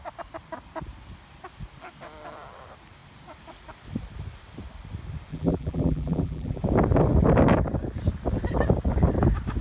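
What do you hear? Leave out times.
Hens clucking.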